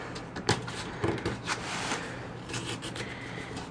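Rubbing and scratching at the taped edge of a cardboard-stiffened mailing envelope as the tape is picked open, with a few short, sharper scrapes.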